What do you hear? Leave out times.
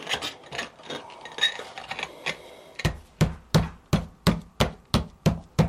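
A large ceramic wall tile is set into fresh thinset: first light scraping and clicking as it is positioned.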